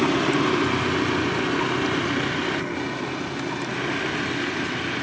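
Steady rumble and hiss of road traffic in the background, easing off slightly about two and a half seconds in.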